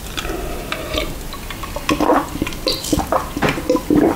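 A person drinking from a cup at close range: faint sips and swallows, more of them in the second half.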